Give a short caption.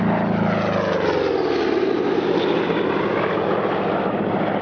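A propeller aircraft flying past. Its sound fades in.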